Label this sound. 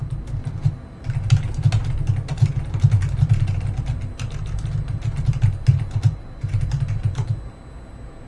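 keyboard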